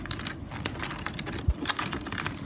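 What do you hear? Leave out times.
Strips of 9 mm plastic strapping band rustling, scraping and clicking against each other as hands weave them over and under. It comes as a fairly quiet, irregular run of small crinkles and clicks.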